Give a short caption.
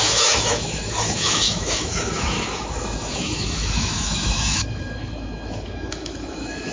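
Firefighters' hose nozzle spraying water onto a burning car, a loud rushing hiss that surges and eases as the nozzle is worked, with steam coming off the hot wreck.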